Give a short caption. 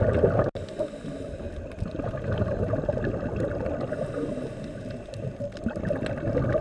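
Underwater sound of a scuba diver's exhaled bubbles gurgling from the regulator.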